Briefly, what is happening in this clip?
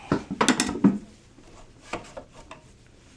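Scattered metal clicks, clunks and knocks of hand tools and the front disc brake caliper being worked loose and handled on a Yamaha Cygnus X 125 scooter's front fork.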